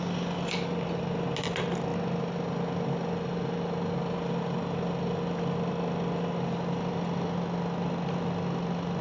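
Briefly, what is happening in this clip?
Steady low hum.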